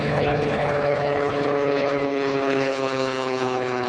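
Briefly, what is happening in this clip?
The Screamin' Sasquatch jet Waco biplane in flight: its radial engine and propeller make a steady drone of several stacked tones that slowly falls in pitch.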